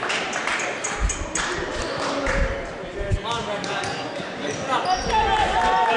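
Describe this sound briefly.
Volleyball bounced a few times on a hardwood gym floor, separate dull thuds, amid the chatter of players and spectators.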